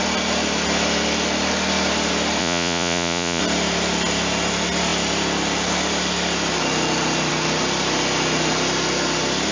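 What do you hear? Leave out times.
Wood-Mizer LT15 portable band sawmill running, with a steady drone from its engine and spinning band blade as the saw head travels toward the log.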